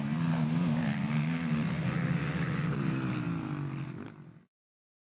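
Racing quad engines running hard on a motocross track, the pitch wavering up and down with the throttle. The sound cuts off abruptly near the end.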